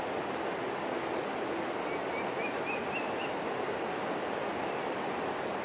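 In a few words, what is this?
bird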